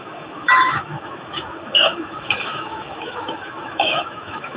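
A metal utensil tapping and scraping against a steel kadhai as vegetables and spice powder are stirred: four light clicks at uneven intervals, the first the loudest.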